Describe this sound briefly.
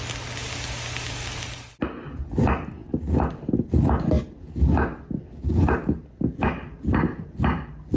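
Water hissing and steaming in a hot skillet of toasted pasilla chiles, fading.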